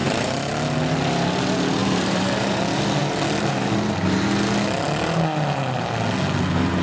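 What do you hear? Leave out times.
Engines of several small demolition derby cars running loudly together, their pitch rising and falling repeatedly as the drivers rev up and back off.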